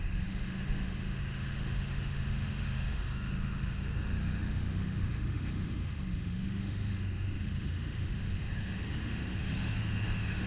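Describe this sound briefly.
Engines of Can-Am side-by-sides and quads running steadily as they crawl one after another through a muddy puddle.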